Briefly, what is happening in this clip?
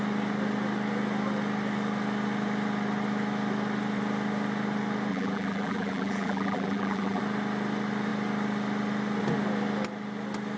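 An engine running steadily at a constant speed, giving an unbroken hum.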